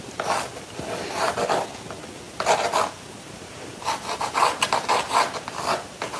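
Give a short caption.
A pencil sketching on a primed canvas, heard as faint scratchy strokes.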